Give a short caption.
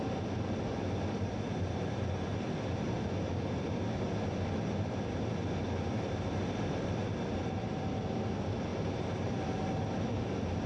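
Steady cockpit noise of an A-10 in flight: the drone of its twin TF34 turbofan engines and the rush of air over the canopy, with a faint high whine held steady on top.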